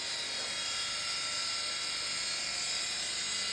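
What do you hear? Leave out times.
Granite curbstone chamfering and grinding machine running, its row of grinding heads working the edge of a granite block.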